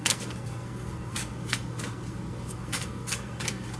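A deck of oracle cards being shuffled by hand: a run of short, irregular clicks as the cards slap and slide together.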